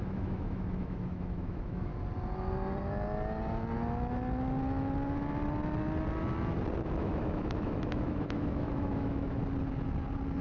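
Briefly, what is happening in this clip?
1998 Yamaha YZF600R Thundercat's inline-four engine accelerating hard through the gears on a 0–100 km/h run.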